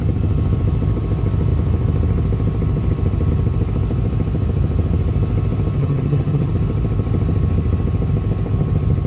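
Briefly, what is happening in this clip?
Helicopter in cruising flight heard from inside the cabin: a loud, steady drone of engine and rotor with a faint even pulsing, and thin steady high whine tones over it.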